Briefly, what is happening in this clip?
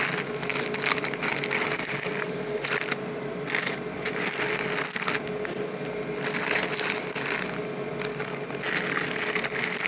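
Clear plastic zip-lock bags crinkling and rustling in irregular bursts as they are handled and shifted in a pile, over a faint steady hum.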